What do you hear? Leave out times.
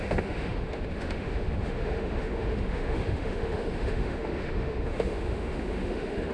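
Mountain bike being ridden on a dirt trail.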